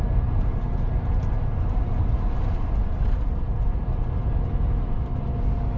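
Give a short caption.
Volvo B9R coach on the move, heard from inside the passenger saloon: engine and road rumble with a whining drivetrain tone that slowly falls in pitch.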